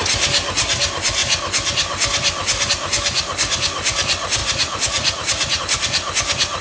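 Starter motor cranking a 1.9-litre AWX turbodiesel engine without it firing, for a cold compression test on the first cylinder. It makes a fast, even chugging, one pulse for each compression stroke, and starts abruptly just after the beginning.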